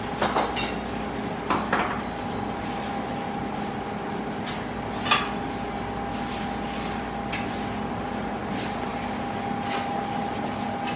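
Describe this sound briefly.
Kitchen counter sounds: scattered light clinks and knocks of pots, bowls and utensils over a steady background hum.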